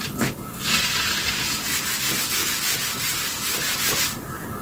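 Whiteboard eraser wiping marker writing off a whiteboard: a faint, steady rubbing from about a second in until shortly before the end.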